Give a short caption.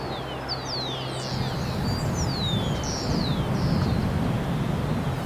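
Birds chirping: many quick, high calls that sweep downward, often overlapping, over a low rumble.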